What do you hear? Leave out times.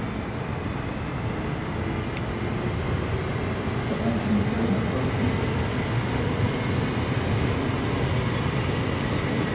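A train rolling past.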